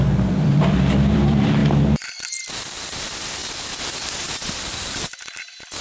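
A low steady hum, then, from about one and a half seconds in, a cordless angle grinder grinding the cut end of steel tubing: a steady high hiss of the abrasive wheel on steel with a thin whine, dropping out briefly near the end before starting again. The grinding is cleaning up the ends of the cut steel.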